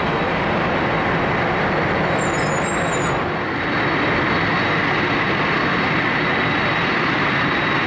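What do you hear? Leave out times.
Boeing 747-400 jumbo jet taxiing on its four turbofan engines: a steady loud jet rumble with a thin high whine.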